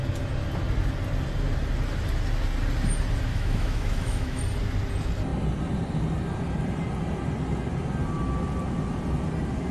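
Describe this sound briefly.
Steady outdoor noise with a low rumble, like road traffic, and no voices.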